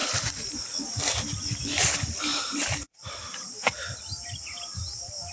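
Steady high-pitched insect chorus, with low rustles and thumps underneath. The sound drops out completely for a moment a little past halfway, and there is one sharp click about three and a half seconds in.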